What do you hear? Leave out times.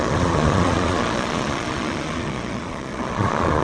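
Small surf breaking and washing up the beach, swelling and easing as the waves come in, with wind on the microphone.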